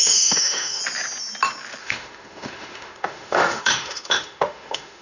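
Light clinks of tableware, chopsticks or spoons against bowls and glasses, about eight small scattered taps. A high falling tone fades out at the start.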